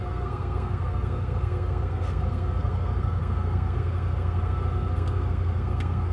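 A few light metal clinks as a drill bit is fitted and tightened into a lathe tailstock's drill chuck, over a steady machine hum with several fixed tones.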